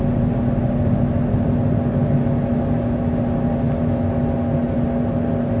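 Steady room hum: a constant low drone with a few fainter steady tones above it over even background noise, unchanging throughout.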